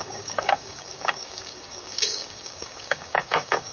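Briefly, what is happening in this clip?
Whole dry spices dropping into an empty iron kadai: cinnamon sticks, star anise, cardamom pods, cloves and mace landing on the metal in small clusters of light clicks and rattles.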